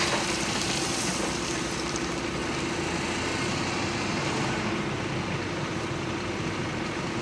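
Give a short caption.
Diesel wheel loader working a rock pile, its engine a steady drone.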